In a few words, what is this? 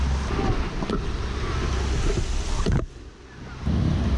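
scooter wheels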